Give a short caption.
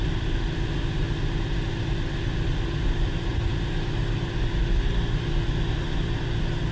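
Steady in-cabin noise of a 2010 Subaru Impreza cruising: a low engine hum under even tyre and road noise on a snow-covered road.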